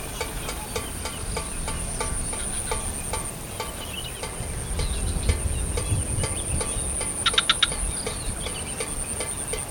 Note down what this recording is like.
A recording of duck and bird chatter with sounds of cicadas and rattle used to chase away birds in the background taken on a rice field near Omah Apik.